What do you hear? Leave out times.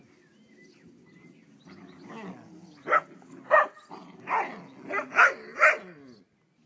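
Dogs playing rough: low growling.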